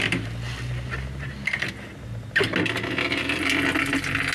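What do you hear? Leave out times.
Hands working the radiator drain plug of a 1996 Toyota Dyna, with scattered clicks and knocks.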